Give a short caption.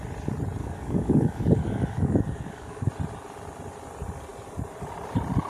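Gusty wind buffeting the microphone in irregular low rumbles, strong enough that the wind is called "ngeri" (fierce).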